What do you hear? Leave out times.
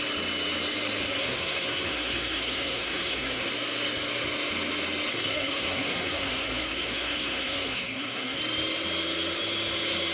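Electric hand mixer running at high speed, its beaters whipping eggs and sugar in a glass bowl into a thick, even mass; a steady motor whine.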